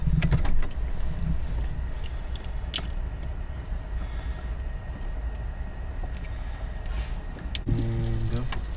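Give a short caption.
Plastic wiring connectors and a gauge cluster being handled and clipped into a truck dashboard.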